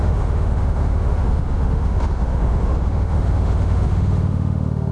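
2015 Harley-Davidson Street Glide Special's Twin Cam 103 V-twin engine running steadily as the motorcycle cruises along the road.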